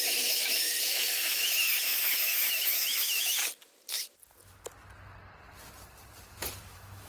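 DeWalt 12-inch cordless electric chainsaw running at full speed with its chain cutting into a log, a steady high whine and hiss. It stops sharply about three and a half seconds in, followed by one short second burst, and then only faint handling clicks.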